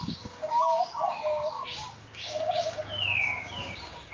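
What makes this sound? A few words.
zebra dove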